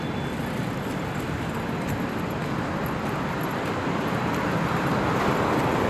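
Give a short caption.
Road traffic.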